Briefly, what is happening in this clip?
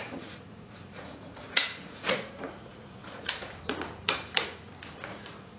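Rubber bands being stretched over a foam model-plane wing and snapping against it, with hands rubbing and handling the foam: a string of sharp snaps and short scrapes.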